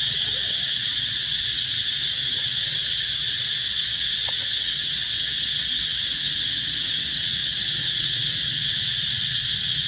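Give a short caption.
Insects calling in a dense, steady, high-pitched chorus without a break.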